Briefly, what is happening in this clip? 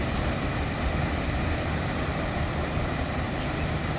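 Steady low rumble of a sternwheel paddleboat under way, heard across open water with wind noise on the microphone.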